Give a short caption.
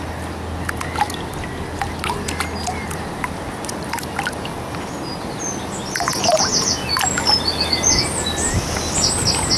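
Songbirds singing in short phrases, ending in a run of quick repeated high notes, over a steady low outdoor hum. Scattered sharp little clicks and smacks come from carp feeding at the water surface.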